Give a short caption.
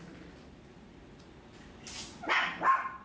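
A small puppy gnawing and biting at a dried turkey chew held in a hand.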